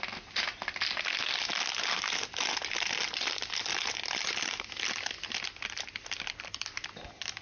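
Dry hay rustling and crackling as a guinea pig burrows and roots through it for food, in dense busy crackles that are heaviest in the first half and lighter later on.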